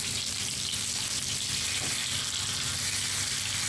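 Marinated surmai (king mackerel) steaks sizzling steadily in hot oil in a pan over a high flame, with a constant spatter of small crackles.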